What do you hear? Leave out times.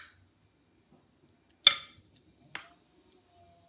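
Metal spoon clinking against a glass mixing bowl as chicken drumsticks are turned in a thick marinade.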